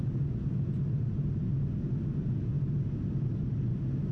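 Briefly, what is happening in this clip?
Steady low drone of a Boeing 787's cabin in flight: engine and airflow noise heard from inside, unchanging throughout.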